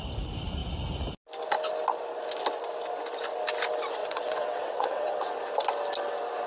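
Small items being set down on a wooden workbench: bottles of finish and a thin wooden stick, giving a handful of sharp clicks and knocks, the loudest about two seconds in and a quick cluster near the end, over a steady faint hum. The first second and a half is a different steady hiss with a high whine.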